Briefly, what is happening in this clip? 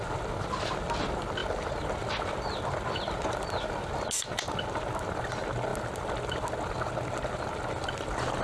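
Liquid poured in a steady trickle into a stainless steel pot over a whole chicken, with scattered small splashes.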